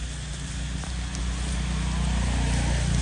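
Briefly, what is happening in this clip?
A motor vehicle passing by.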